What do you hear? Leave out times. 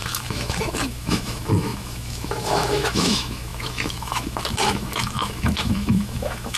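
Close-miked chewing of breakfast food.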